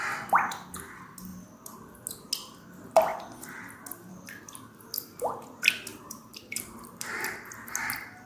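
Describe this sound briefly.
Water dripping: irregular plinks, each rising quickly in pitch, among scattered small clicks.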